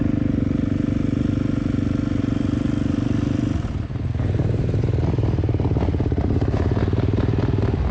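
Dirt bike engines running at idle, a steady engine note that changes about halfway through, after a brief dip, to a rougher, busier note as another bike's engine comes to the fore.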